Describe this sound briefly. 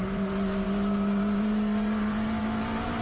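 TVR Vixen race car's engine at full throttle, heard from inside the cockpit.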